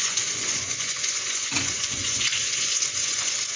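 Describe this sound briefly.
Egg-omelette batter frying in oil in the cups of a paniyaram pan: a steady sizzle, with occasional knocks and scrapes as a wooden stick turns the egg balls over.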